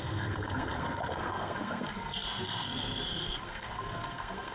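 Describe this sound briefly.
Underwater sound of a scuba diver's breathing.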